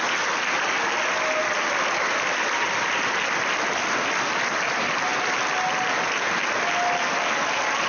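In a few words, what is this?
audience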